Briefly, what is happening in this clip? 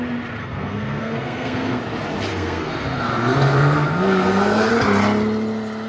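Lexus Altezza drift car's engine revving hard as it drifts a lap, with tyres squealing.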